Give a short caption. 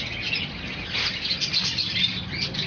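Many small birds chirping continuously in a dense, unbroken chatter, with a faint low hum underneath.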